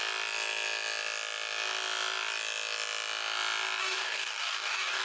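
Electric dog-grooming clipper running with a steady hum as its blade shaves the coat on a small dog's side.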